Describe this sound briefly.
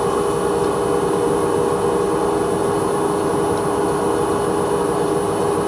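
Hoover H-Wash 300 Plus washing machine spinning its empty drum at 600 rpm: a steady, even motor-and-drum whine, a little high-pitched, with the drain pump off.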